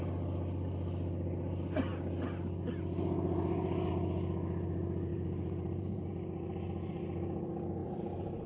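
An engine running at a steady speed: an even low hum, with a few light clicks about one and a half to two and a half seconds in.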